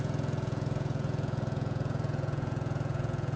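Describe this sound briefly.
Small wooden river boat's engine running steadily while the boat is under way, with a steady, unchanging note throughout.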